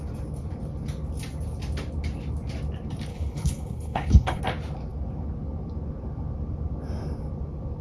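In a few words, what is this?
stylus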